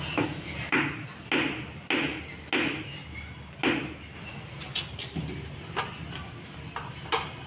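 A mallet tapping a ceramic riser tile down into its mortar bed to set it: six sharp strikes about half a second apart, then lighter knocks and clicks as the tile is adjusted.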